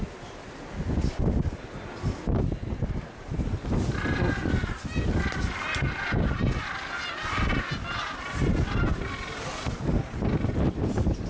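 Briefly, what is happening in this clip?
Strong, gusty wind buffeting the microphone in a sleet and snow storm, with irregular low rumbling blasts throughout.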